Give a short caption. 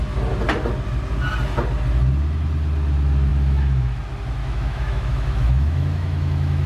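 A vehicle engine rumbling low and steady, its level stepping up and down now and then.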